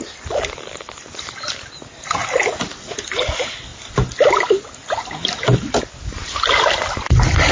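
Water sloshing and splashing as people wade and move through a shallow, muddy pond, in short scattered bursts. Near the end comes a louder, steady rush of churning water.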